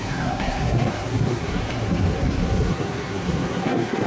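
Wind buffeting the microphone outdoors, a rough low rumble throughout. A thin tone slides slowly downward over the first second and a half.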